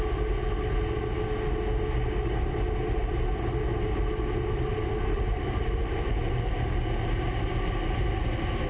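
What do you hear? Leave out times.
Vehicle engine running hard at track speed under heavy wind and road rumble.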